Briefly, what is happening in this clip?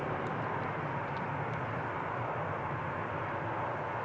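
Jet engines of a Boeing 777 airliner running steadily on short final, flaring just before touchdown: a steady, even noise.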